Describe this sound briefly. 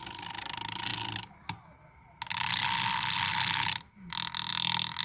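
A metal blade is pressed against a sandpaper disc spun by a small DVD-player motor, in a series of grinding passes.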